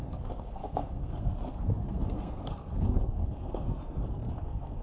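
Mountain bike riding fast down a dirt singletrack: a steady low rumble of tyres over the ground and wind on the microphone, with scattered sharp clicks and rattles from the bike.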